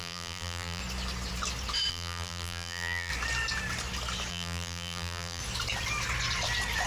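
Water poured from a plastic bottle in a steady stream into a pot of rice and water, splashing into the liquid.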